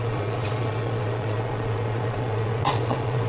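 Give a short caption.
Steady low hum from an electric stove heating a pan of oil, with a few short, light clicks.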